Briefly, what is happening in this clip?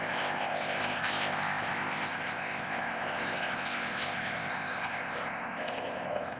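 Gehl 5640 skid steer loader's remanufactured diesel engine running steadily while the machine drives and turns.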